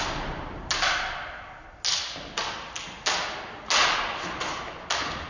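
Toy swords striking each other in a stage fight: about ten sharp clacks at irregular intervals, each echoing off the hard walls of a hallway.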